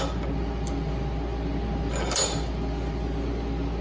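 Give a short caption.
A few short, sharp metal clicks.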